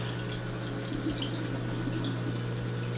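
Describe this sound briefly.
Aquarium water circulation running: a steady low hum with faint bubbling and trickling of water beneath it.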